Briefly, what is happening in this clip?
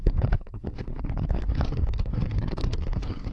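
Heavy wind buffeting on the microphone through the Ford Fiesta's open front windows, over its four-cylinder engine accelerating and easing off on an autocross course. The buffeting drowns most of it.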